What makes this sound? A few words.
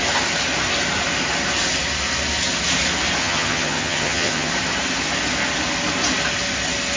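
water tap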